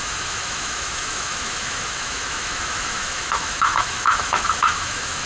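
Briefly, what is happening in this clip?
A loud, steady hiss.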